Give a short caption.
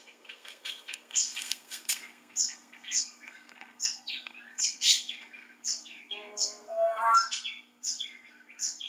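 White-breasted waterhens chirping.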